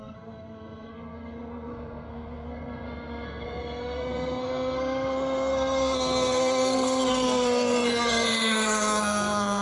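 Gas-powered Bonzi Sports 47 Skater RC catamaran's small two-stroke engine running flat out on the water. It grows louder as the boat closes in, passes near about eight or eight seconds in with its pitch dropping, then fades.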